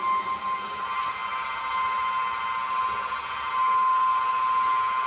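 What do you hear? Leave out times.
Small electric fuel pump running with a steady high whine, circulating fuel from a drum through a flex-fuel ethanol sensor.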